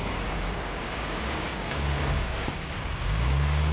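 Off-road 4x4's engine running under load, rising in pitch about three seconds in as it revs, over a steady hiss.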